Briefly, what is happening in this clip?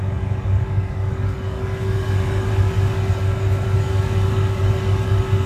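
Calorex 600 swimming pool heat pump running on its new R407C charge.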